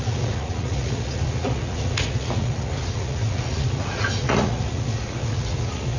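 Two hard knocks about five seconds apart, with a sharper click between them, over a steady low hum.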